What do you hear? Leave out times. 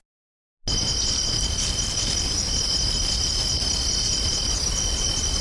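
Night insect chorus of crickets.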